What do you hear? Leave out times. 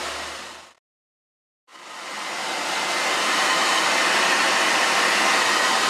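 Handheld blow dryer running steadily, blowing hot air to dry freshly screen-printed ink.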